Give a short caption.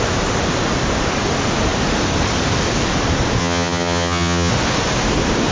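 Wind buffeting the microphone in uneven gusts, low rumbling surges over a steady rushing hiss.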